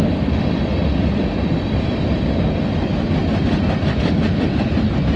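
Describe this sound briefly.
Mixed freight train's tank cars and boxcars rolling steadily past on the rails, a continuous low noise of wheels and cars.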